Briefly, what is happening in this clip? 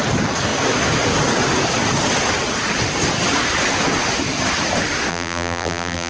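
Steady rush of wind and sea around a sailing catamaran under sail, with wind buffeting the microphone.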